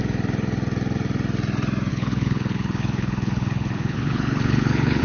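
Two-wheel walking tractor (pat pat) with a single-cylinder engine running steadily with a fast, even chugging as it is driven along. About four seconds in, the engine note shifts and grows a little louder.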